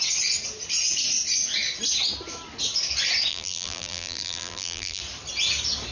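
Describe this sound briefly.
Racing pigeons flapping their wings and scrambling inside a wire cage as a hand reaches in among them: a busy, irregular rush of wingbeats and scuffling.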